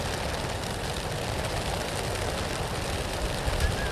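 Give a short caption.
A large flock of racing pigeons taking off together on release from a transport truck's crates.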